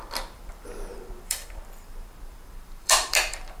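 A small bicycle torque wrench tightening the mount's clamp bolt: a few sharp, isolated clicks of its ratchet, with a louder pair near the end as the bolt comes up to the set 5.1 Nm.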